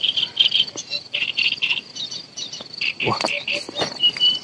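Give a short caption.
An insect chirping steadily at a high pitch.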